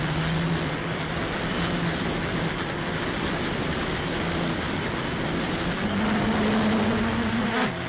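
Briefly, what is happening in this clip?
Blade 350 QX quadcopter's brushless motors and propellers humming steadily over a rushing hiss, heard from the camera on board.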